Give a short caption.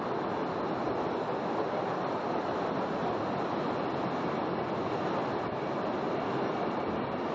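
Postojna Cave tourist train running on its track through the cave passages, heard from on board as a steady, even noise of the wheels on the rails.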